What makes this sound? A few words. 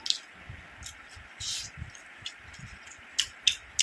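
chewing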